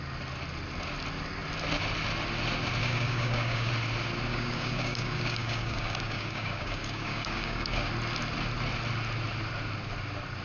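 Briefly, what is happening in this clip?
Snowmobile engine running while the sled rides along a snow trail, its pitch slowly rising and falling with the throttle, over track and wind noise.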